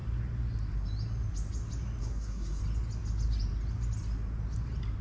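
Small birds chirping, with a quick run of short high ticks about one and a half seconds in, over a steady low rumble.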